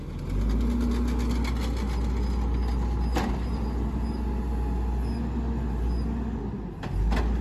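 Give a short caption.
Automated side-loader garbage truck at work.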